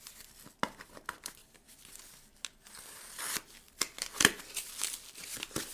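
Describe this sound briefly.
Clear packing tape on a cardboard box being slit with a hobby knife and torn open, with ripping and crinkling of tape and cardboard in stretches and a few sharp clicks.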